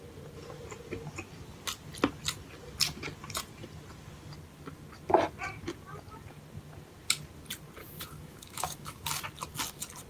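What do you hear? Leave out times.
A man chewing and crunching crispy breaded fried pork chop: a steady stream of irregular sharp crackles and mouth clicks, with a few louder crunches scattered through.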